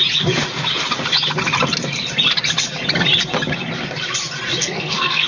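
A flock of budgerigars chattering, a continuous dense mix of high chirps, squeaks and clicks.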